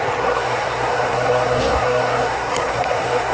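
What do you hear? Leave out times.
A steady droning hum that holds at one pitch throughout.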